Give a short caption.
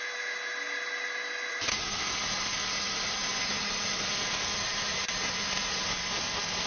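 Rossi TIG160A MK III AC/DC inverter TIG welder idling with a steady whine.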